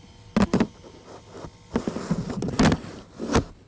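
Footsteps climbing steps: several loud thumps, a pair close together then more about a second apart, with a stretch of rustling and shuffling in between.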